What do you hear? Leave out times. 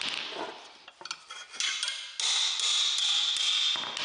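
Hammer blows on a box-end wrench, driving a rusted, seized wheel-cylinder bolt on a steel drum-brake backing plate, the plate ringing after each strike.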